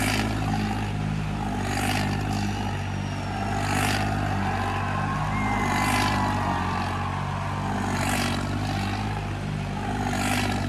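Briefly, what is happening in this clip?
Modified stunt tractor's diesel engine running hard as the tractor spins on its rear wheels in a wheelie.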